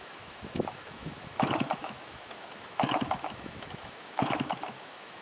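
Short clattering bursts of clicks from a model aircraft engine as its propeller is flipped over by hand, three times about a second and a half apart, without the engine starting.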